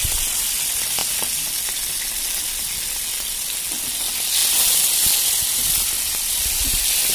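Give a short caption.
Marinated fish pieces sizzling steadily as they shallow-fry in hot oil in a wok, with scattered sharp pops and clicks.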